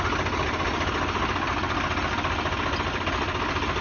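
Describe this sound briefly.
Diesel tractor engine running steadily close by, with a fast knocking rattle.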